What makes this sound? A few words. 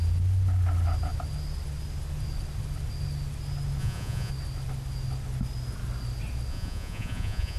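insects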